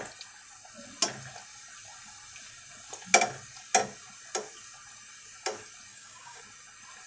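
Luchi deep-frying in hot oil in a small karai: a faint steady sizzle, broken by several sharp clicks and pops at uneven intervals, the loudest about three seconds in.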